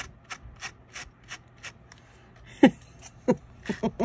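A brush stroking through crocheted yarn, about three short scratchy strokes a second, as the yarn strands are brushed out into fluffy fur. In the last two seconds a few short sounds slide down in pitch, the loudest about two and a half seconds in.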